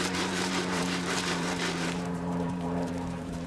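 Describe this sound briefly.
A small engine running at a steady pitch.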